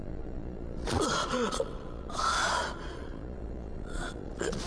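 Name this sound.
human voice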